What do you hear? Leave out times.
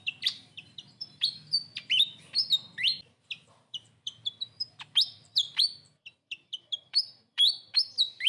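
A fantail singing.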